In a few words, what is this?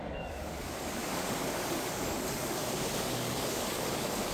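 floodwater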